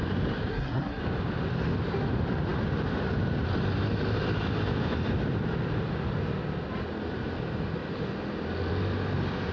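Road noise from a moving motorcycle on a busy highway: the rush of wind and tyres with the bike's engine and the engines of nearby trucks and motorbikes underneath. A low engine hum grows stronger near the end as the bike draws alongside a box truck.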